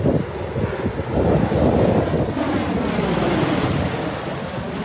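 Bell Boeing V-22 Osprey tiltrotor flying low overhead, its rotors and engines growing louder about one and a half seconds in. The pitch falls after about three seconds as it passes.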